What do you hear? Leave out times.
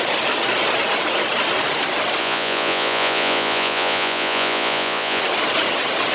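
Heavy rain pouring down in a steady, dense hiss, with no let-up.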